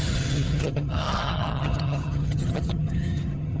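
A person breathing out hard twice in the first second and a half, over the steady low hum of a car idling.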